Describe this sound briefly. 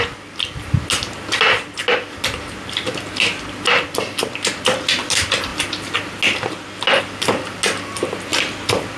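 A thick-bottomed drinking glass knocking and clinking against a stainless steel tray as roasted eggplant, tomatoes and peppers are mashed with its base.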